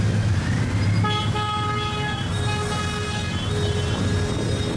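A group of motorcycles rumbling past at low speed, with horns honking in repeated short and longer blasts from about a second in.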